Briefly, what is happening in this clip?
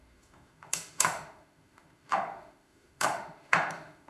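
Magnetic balls clicking as they snap onto a chain of other magnet balls: six sharp clicks at irregular intervals, each dying away quickly.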